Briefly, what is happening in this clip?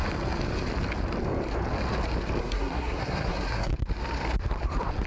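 Wind buffeting the microphone of a camera on a moving bike, over the low rumble of tyres rolling on a gravel track.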